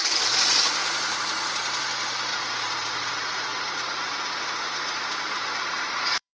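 Car engine being started: the starter cranks for about a second, the engine catches and settles into a steady idle, then the sound cuts off abruptly near the end. The battery holds up under cranking, its voltage staying above 9 volts, the sign of a healthy battery.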